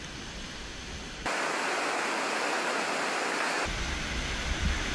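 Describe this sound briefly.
Steady rushing of river whitewater through a rocky gorge, heard as an even noise.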